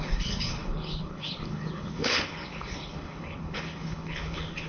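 A single sharp crack of a golf club striking a ball off a hitting mat, about two seconds in. Birds chirp throughout.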